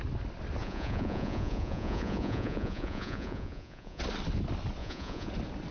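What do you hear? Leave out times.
Wind rushing over the camera microphone and the rattle and rumble of a mountain bike rolling fast down a dirt trail, its tyres on packed soil and dry leaves.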